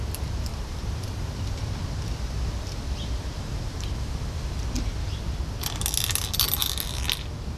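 Small metal hardware (screws and bolt pieces for a bar-end mirror mount) clicking now and then as it is handled. About five and a half seconds in it gives way to a second and a half of dense clinking and jingling, over a steady low background rumble.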